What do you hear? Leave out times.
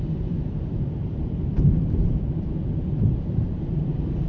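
Car driving on a wet village road, heard from inside the cabin: a steady low rumble of engine and tyres, with a few clicks.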